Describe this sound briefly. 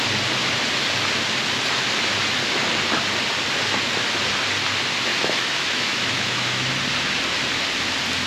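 Steady rain hiss, with the faint low hum of a Class A motorhome's Ford V10 engine underneath as it drives slowly around the campsite loop.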